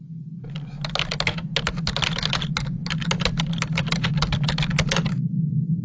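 Rapid computer keyboard typing: a quick run of key clicks starting about half a second in, with a brief pause midway, stopping near the end, over a steady low hum.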